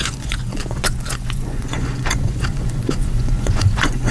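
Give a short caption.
Close-miked eating sounds.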